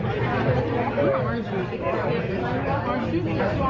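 People talking: voices and chatter throughout, with no other sound standing out.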